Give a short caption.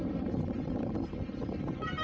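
Steady rumble of car engines.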